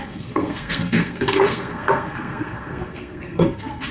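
A metal fork clinking and scraping against a dinner plate as a piece of grilled chicken is cut with it: about half a dozen sharp clinks.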